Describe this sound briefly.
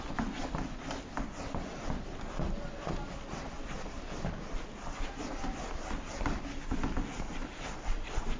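Whiteboard being wiped clean with a hand-held duster: repeated, irregular rubbing strokes across the board, with small knocks here and there.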